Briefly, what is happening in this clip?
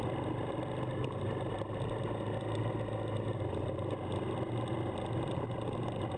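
Adventure motorcycle engine running steadily under way on a gravel road, its note rising and falling a little with the throttle, over a constant rush of road noise.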